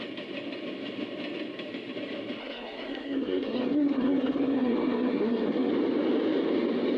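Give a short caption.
HO scale model train running on track.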